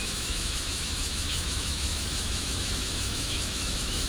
民富路一段, Yangmei Dist. - Next to the pool
Cicada cry, Bird call, train runs through, Traffic sound, Next to the pool
Taoyuan City, Taiwan, August 2017